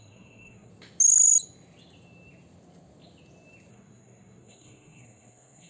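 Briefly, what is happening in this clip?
Male blue-crowned hanging parrot (serindit) calling.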